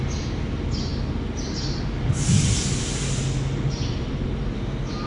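A milking parlor's machines run with short hissing puffs of air, one or two a second, over a steady low hum. About two and a half seconds in there is one longer, louder hiss.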